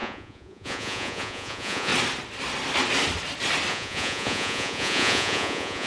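Paper packaging inside a cardboard box rustling and crinkling as it is handled and pulled open, starting just under a second in after a short click.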